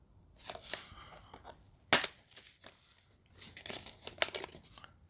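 Plastic DVD case being opened and handled, with a sharp snap about two seconds in. Scattered clicks and rustles follow as fingers work at the discs in the case.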